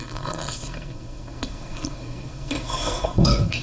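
Water being sipped through a drinking straw, the straw making a loud sucking noise. A low thump and a few clicks follow near the end.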